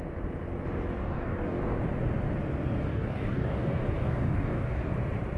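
Steady riding noise from a Yamaha scooter cruising in traffic: engine and wind noise, with other motorcycles and cars around it.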